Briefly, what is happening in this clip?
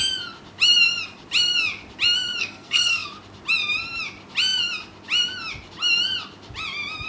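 Pekingese whimpering.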